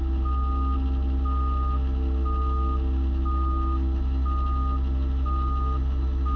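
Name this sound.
road roller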